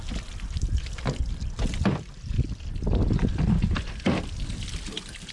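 Garden hose water running and splashing onto a plastic tabletop while chicken pieces are rinsed, over a low rumble, with a few sharp knocks, the loudest about two seconds in.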